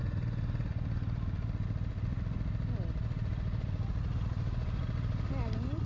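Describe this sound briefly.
Motorcycle riding at road speed with engine and wind noise.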